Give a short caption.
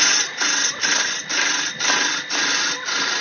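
A turning tool on a wood lathe cuts a spinning glued-up laminated wood cylinder, with a steady rasping cut.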